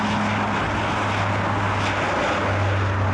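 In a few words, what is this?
airplane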